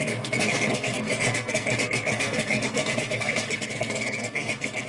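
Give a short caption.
Supercharged V8 of a 1969 Camaro Z28 pro street car running steadily.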